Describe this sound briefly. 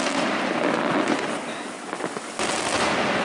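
Aerial firework shells bursting one after another, each bang trailing off in a long rolling echo.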